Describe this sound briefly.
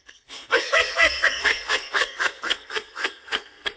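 A person laughing hard in quick, high-pitched bursts.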